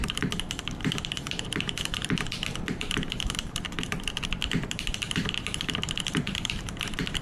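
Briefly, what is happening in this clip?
Continuous fast typing on a Hiney TKL One custom mechanical keyboard with lubed Nolives switches in an FR4 plate, tape-modded, with GMK keycaps: a dense, steady stream of keystrokes.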